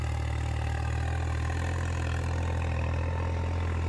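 Diesel farm tractor engine running steadily, a deep even drone.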